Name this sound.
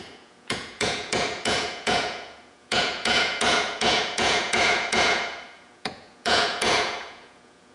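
hammer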